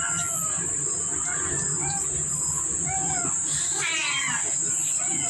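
Very young kittens mewing: a string of short, faint, high-pitched mews, with one louder, longer cry about three and a half seconds in. A steady high-pitched whine runs underneath.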